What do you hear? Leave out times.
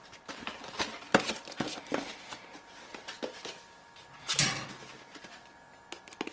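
Cardboard box and paper inserts being handled and opened.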